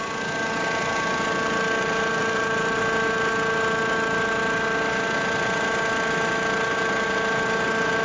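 Homemade K'NEX siren, a 16-port stator with a motor-driven chopper, running at speed and sounding a single steady tone over the rush of air and the motor's whir. It gets a little louder about half a second in, then holds a steady pitch.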